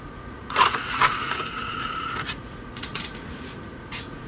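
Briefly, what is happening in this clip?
A DVD being lifted out of an opened DVD player's disc tray by hand, plastic on plastic.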